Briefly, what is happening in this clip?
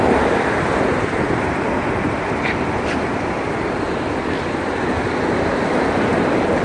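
Outdoor vehicle and traffic noise.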